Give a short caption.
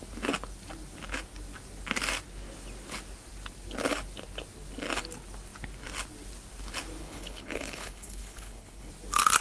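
A person biting and chewing cucumber.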